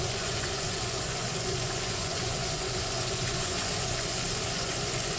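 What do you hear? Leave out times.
Chicken frying in hot oil, an even, unchanging sizzle.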